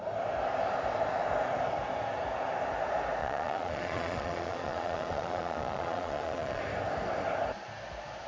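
Ionic hair dryer switching on and blowing steadily while drying damp hair. Its level drops noticeably near the end.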